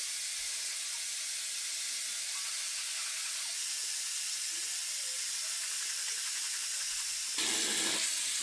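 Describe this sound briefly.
A shower running steadily.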